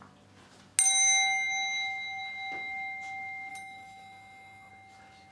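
A small handheld Buddhist bell is struck once with a metal rod about half a second in. It rings a clear tone that slowly dies away over several seconds, the signal that ends the sitting meditation.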